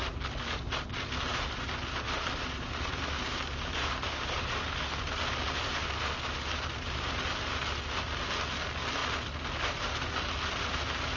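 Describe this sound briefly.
Heavy rain beating steadily on a car's windshield and roof, heard from inside the moving car, over a low, steady rumble of tyres on the wet road.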